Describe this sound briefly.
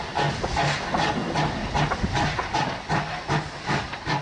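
GWR 0-6-0 saddle tank steam locomotive working away under steam.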